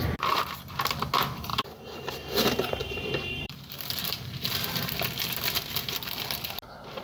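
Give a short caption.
Craft supplies being handled.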